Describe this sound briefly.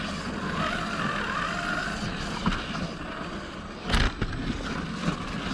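Electric motor and gear drivetrain of a radio-controlled rock crawler whining as it is driven over granite.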